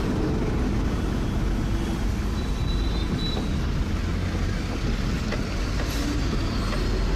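Truck engine and road noise heard from inside the cab while driving: a steady low rumble.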